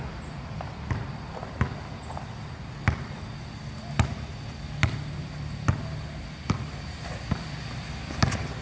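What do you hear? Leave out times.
A basketball bouncing on a hard outdoor court and striking the backboard and rim during shooting practice.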